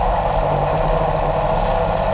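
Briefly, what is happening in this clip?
Onboard sound of a radio-controlled model jet in flight: its motor runs steadily under rushing air. The motor's pitch wavers a little up and down as it flies.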